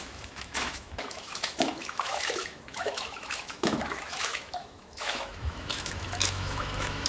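Water sloshing and splashing in irregular strokes as something is handled in it.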